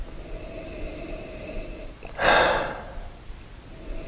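A single sniff through the nose, about half a second long and a little past halfway, as a person noses whisky in a tasting glass.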